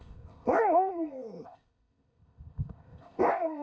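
A husky-type dog 'talking': two drawn-out, howl-like woo calls about a second long, each sliding down in pitch, with a softer grumble before the second.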